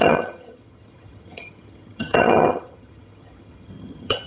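Spoon and glass mason jar clinking against a ceramic mixing bowl as coarse sugar scrub is scooped and tipped into the jar. A few sharp clinks with a short ring, the loudest just after the start and about two seconds in, two quicker ones near the end.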